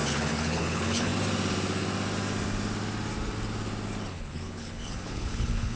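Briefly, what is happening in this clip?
Dually pickup truck's engine pulling a loaded truck camper through soft beach sand, running steadily under load.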